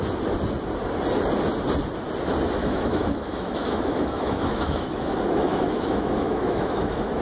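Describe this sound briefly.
R68 subway car running at speed through a tunnel, heard from inside the car: a steady loud rumble with faint clicking from the wheels over the rails.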